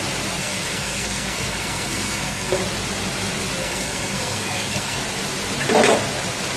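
Chopped green chillies and fenugreek frying in a kadai with a faint, steady sizzle, then a few short knocks near the end, about a second apart.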